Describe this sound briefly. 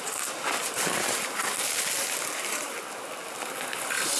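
Small woodland brook trickling and babbling over its bed, a steady rushing hiss of running water.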